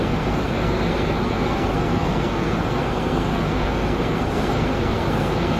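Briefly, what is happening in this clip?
Steady, even background rumble at a constant level with no distinct knocks or calls, the room's noise during grappling practice on mats.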